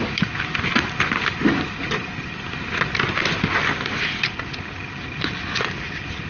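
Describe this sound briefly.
Sharp metallic clicks and light rattles as a Daystate Delta Wolf air rifle and its .177 rotary pellet magazines are handled and loaded.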